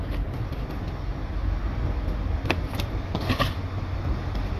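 A few light clicks and taps past the middle as garlic cloves are dropped into a non-stick electric pot, over a low steady hum.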